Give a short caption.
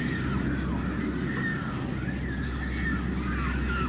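Many short, overlapping calls from birds in a brown pelican nesting colony, each sliding up or down in pitch, over a low steady rumble.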